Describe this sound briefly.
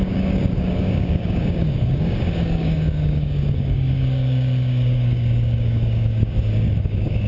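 Kawasaki Ninja 1000's inline-four engine pulling hard on a racetrack, its revs falling and climbing in two long sweeps through the corners, under loud wind rush on the bike-mounted camera.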